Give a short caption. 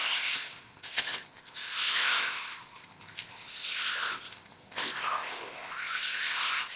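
Digging in wet stream gravel with a bamboo-handled blade and bare hands: pebbles grating and clinking, with water sloshing.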